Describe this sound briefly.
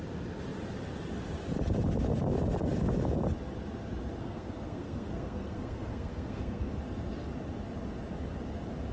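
Steady engine and road noise inside a car.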